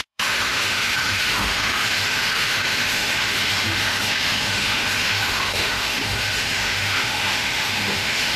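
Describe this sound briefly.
Breaded chicken fillets frying in hot oil in a pan.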